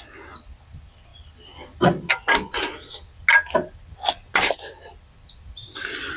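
Hydraulic hose fittings and quick-coupler ends clicking and clacking in hand as they are fitted at a compact tractor's rear remote ports: a string of short metal clicks and knocks, with one sharper click about two thirds of the way through.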